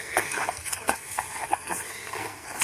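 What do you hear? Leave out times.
Feet wading through shallow water, with faint, irregular splashing and sloshing at each step.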